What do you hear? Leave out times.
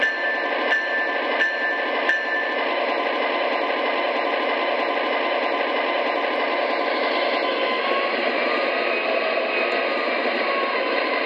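Onboard sound system of an MTH RailKing Imperial ES44AC O-gauge model locomotive playing its GE diesel engine sound, running steadily through the model's small speaker with no deep bass.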